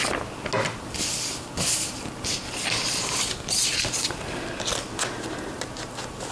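Washi tape and paper being handled on a spiral planner page: a few light taps and clicks, the sharpest about half a second in, with soft paper rustling and rubbing as the strips are laid down and smoothed with the fingers.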